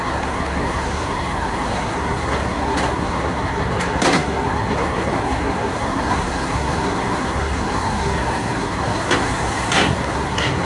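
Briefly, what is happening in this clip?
Fire engine's diesel engine idling steadily beside the curb, a constant low hum with a few held tones over it. A few sharp metal knocks cut through.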